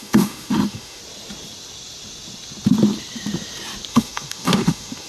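Metal hive tool knocking and prying at the wooden frames of a beehive box: a handful of short, separate knocks and scrapes.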